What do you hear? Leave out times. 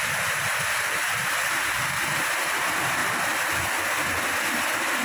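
Water rushing steadily over a low concrete weir.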